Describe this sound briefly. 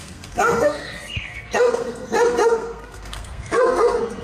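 A dog barking repeatedly, short barks singly and in quick pairs at uneven intervals.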